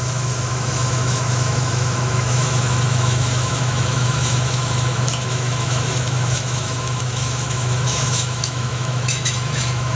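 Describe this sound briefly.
Food sizzling and frying on a teppanyaki iron griddle, a steady crackling hiss with occasional clicks of utensils, over a constant low hum.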